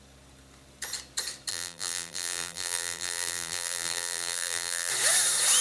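Ryobi cordless drill drilling a small pilot hole into a fiberglass rocket body tube. About a second in, the trigger is pulsed in short bursts, each rising then falling in pitch, that come longer and closer together until the drill runs steadily near the end.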